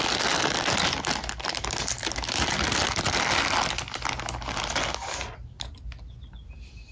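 A bag of miniature game figures crinkling and rustling as it is handled and opened, with a short tearing-like stretch. The crinkling stops about five and a half seconds in.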